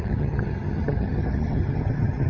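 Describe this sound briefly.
A low, uneven outdoor rumble that grows louder.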